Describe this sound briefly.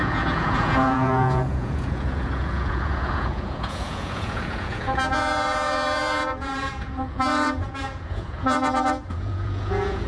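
Trucks passing in a convoy, their horns sounding again and again: long held blasts and strings of short toots over a steady diesel engine rumble.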